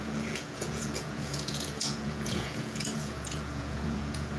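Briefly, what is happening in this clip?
An orange being peeled by hand: scattered small tearing and squishing clicks of the peel coming away.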